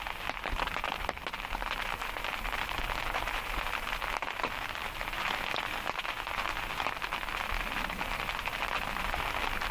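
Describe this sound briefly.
Steady rain, with many individual drops tapping sharply on a nearby surface.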